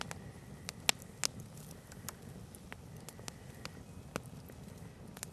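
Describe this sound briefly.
Log campfire burning, the wood crackling and popping at irregular moments with a few loud sharp pops, over a low steady background.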